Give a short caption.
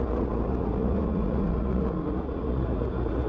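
TVS Apache RR 310's single-cylinder engine running under way, its note falling as the bike slows, under heavy wind rush on the bike-mounted microphone.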